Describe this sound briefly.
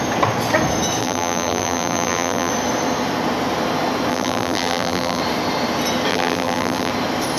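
Hydraulic press power unit running steadily with a low hum, as steel sprocket blanks are handled in the die, with a few sharp metal clinks.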